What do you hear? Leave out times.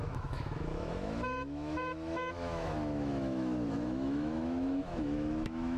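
KTM Duke 200's single-cylinder engine under full-throttle acceleration, revving up and shifting up through the gears, each shift a short dip in pitch.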